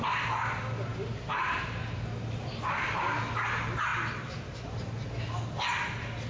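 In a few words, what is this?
dog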